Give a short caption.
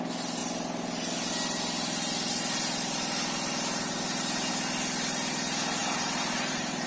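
Homemade table circular saw driven by a diesel engine, running with a steady hum.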